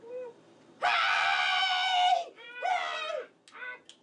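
A woman's voice screaming loudly for about a second and a half, then letting out a shorter cry and a brief one near the end, after a few soft moans.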